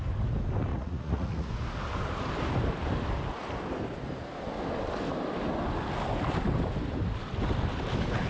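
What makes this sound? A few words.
surf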